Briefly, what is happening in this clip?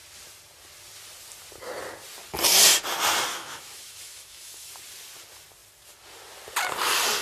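A person crying.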